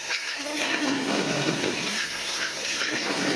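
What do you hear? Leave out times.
Heavy rain falling as a dense, crackling hiss.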